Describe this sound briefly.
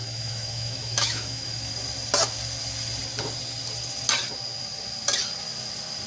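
Shredded young papaya stir-frying in a wok with a steady sizzle.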